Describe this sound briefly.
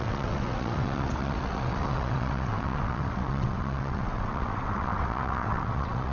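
City street traffic: the steady rush of cars driving past.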